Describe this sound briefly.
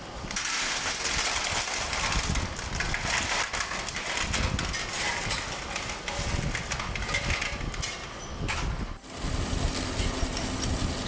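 Factory machinery running.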